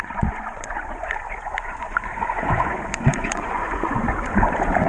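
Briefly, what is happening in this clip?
Muffled underwater sound picked up by a submerged camera: water sloshing and gurgling, with irregular low thumps throughout.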